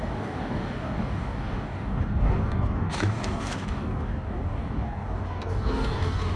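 A lure cast from a spinning rod: a brief swish about three seconds in, over a steady low rumble, then the spinning reel's handle being turned.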